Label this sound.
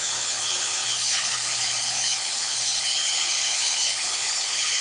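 circular saw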